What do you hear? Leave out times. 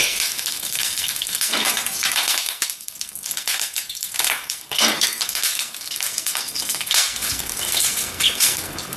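Sizzling and crackling from a small nonstick frying pan heating on a gas burner, dense with little spits and pops throughout.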